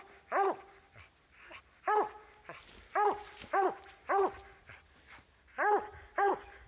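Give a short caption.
A dog barking treed at a den tree.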